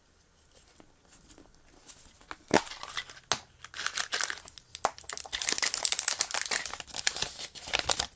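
A plastic gashapon capsule is pried open with a sharp click about two and a half seconds in. Then the folded paper leaflet and the toy's plastic wrapping crinkle as they are pulled out and unfolded.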